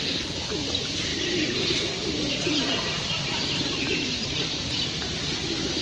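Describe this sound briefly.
A flock of feral pigeons cooing, their low rolling coos repeating and overlapping without a break. Small birds chirp faintly and briefly above them.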